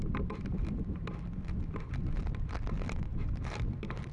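Handling noise right at the onboard camera's microphone: irregular clicks, knocks and rubbing over a low rumble as the camera is packed and sealed into its housing in the rocket.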